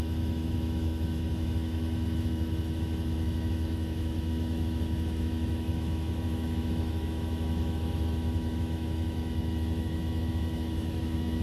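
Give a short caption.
Cabin noise of a Boeing 737-800 climbing out after takeoff, heard from a window seat beside its wing-mounted CFM56-7B engine: a steady, loud low drone with a hum of several steady tones above it.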